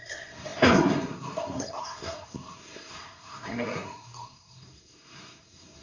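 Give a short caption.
Sheep bleating.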